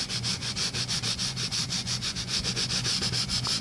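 Pencil scratching on paper in rapid, even back-and-forth shading strokes as an area of a drawing is colored in.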